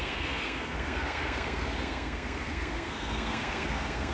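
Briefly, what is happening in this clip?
Outdoor city ambience: a low rumble of wind on the microphone over distant traffic.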